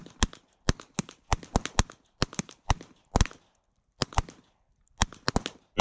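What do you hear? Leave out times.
Revolvers firing a timed series.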